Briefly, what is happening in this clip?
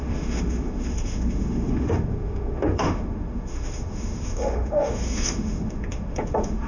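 Scattered sharp knocks and clicks of a Stanley hand plane being handled and adjusted on a wooden workbench between planing strokes.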